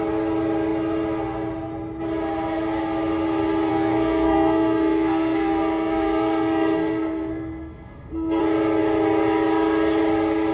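Sounder commuter train's multi-note air horn sounding a steady chord in long held blasts. It dips about two seconds in, breaks off briefly near eight seconds, then sounds again.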